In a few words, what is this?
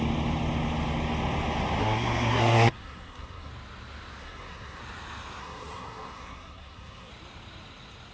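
truck engine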